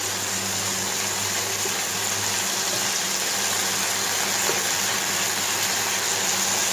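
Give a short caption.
Diced chicken breast sizzling steadily as it fries in oil in a nonstick frying pan, stirred with a wooden spoon, over a faint low hum.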